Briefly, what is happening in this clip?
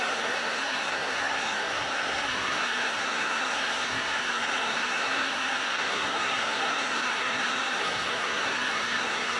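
Electric heat gun running steadily, its fan blowing an even rush of hot air to shrink heat-shrink tubing over crimped wire connectors.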